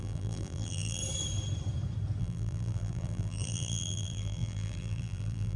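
Two high, clear whistled animal calls, a short one about half a second in and a longer one a few seconds later, over a steady low rumble.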